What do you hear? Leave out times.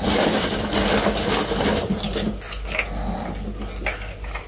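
Pet rats scrabbling and rustling in wood-shaving bedding while a hand strokes them.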